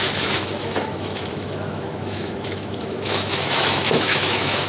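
Plastic bag crinkling and a metal spoon scraping thick tomato paste out of it, in soft, irregular rustles, with one sharp tap about four seconds in.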